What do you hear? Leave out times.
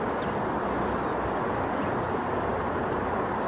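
Steady outdoor background hiss.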